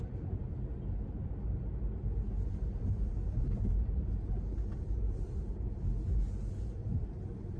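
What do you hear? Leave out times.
Car driving at town speed, heard from inside the cabin: a steady low rumble of engine and tyres on the road, with a few faint isolated clicks.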